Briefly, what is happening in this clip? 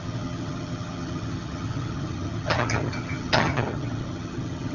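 Komatsu PC210LC excavator's diesel engine running steadily with a low, even hum while the arm is worked.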